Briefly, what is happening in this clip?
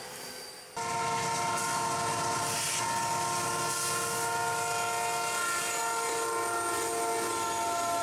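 Diesel freight locomotive air horns sounding over passing trains.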